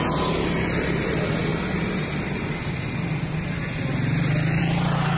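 Motor scooters passing close by on a road: one goes by at the start, and another comes up and is loudest near the end.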